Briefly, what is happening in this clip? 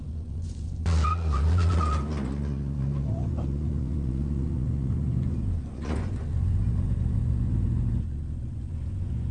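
The Chevrolet 250 inline-six of a Squarebody K10 pickup running rough as the truck creeps forward, revved up and down again and again to keep it from stalling, typical of an out-of-tune carburetor and a likely shot accelerator pump.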